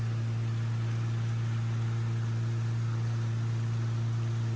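A boat's outboard motor running at a steady pitch under way, loud and unchanging, cutting off abruptly near the end.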